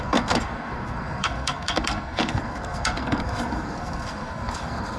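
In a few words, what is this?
crimping tool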